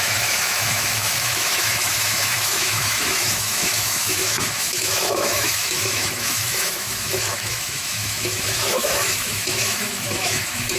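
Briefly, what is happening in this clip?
Spice paste sizzling steadily in hot oil in an iron kadai.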